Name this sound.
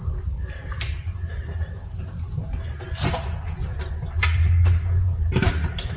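pipe camera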